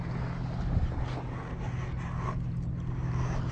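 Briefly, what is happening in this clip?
Steady low drone of a motorboat engine out on the water, over a rushing haze.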